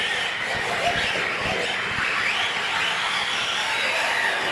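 Four radio-controlled UTVs racing, their electric motors whining, the pitch rising and falling over and over as the throttles are worked.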